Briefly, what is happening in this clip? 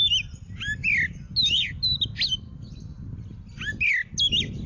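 Oriental magpie-robin singing loud.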